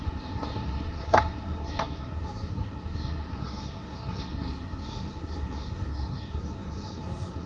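Felt-tip marker squeaking in short strokes against a whiteboard, after two sharp clicks about a second and a half and two seconds in.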